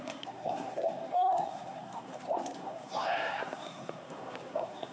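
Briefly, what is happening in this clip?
Western lowland gorilla beating its chest.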